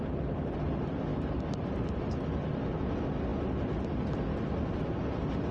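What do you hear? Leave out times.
Steady engine and tyre noise of a vehicle driving along a paved road, heard from inside the cabin.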